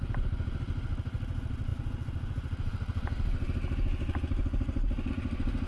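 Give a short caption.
ATV engine running steadily at low revs.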